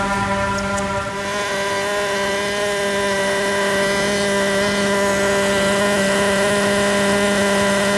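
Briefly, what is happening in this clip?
Small high-speed power tool motor running with a steady whine.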